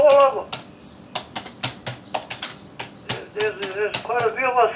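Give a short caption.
Computer keyboard being typed on: quick, irregular key clicks throughout, with short pauses.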